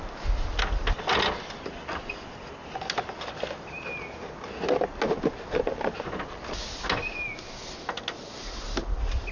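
Rigid vinyl line-set cover being slid and snapped into place over refrigerant lines: scattered sharp plastic clicks and knocks with short scrapes of plastic on plastic.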